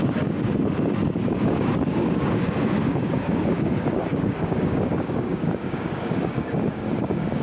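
Airbus A320 jet engines at takeoff thrust during the takeoff roll and lift-off: a steady, crackling rumble, with some wind noise on the microphone.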